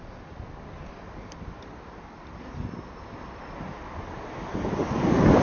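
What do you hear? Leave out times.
A car overtaking a bicycle closely at speed.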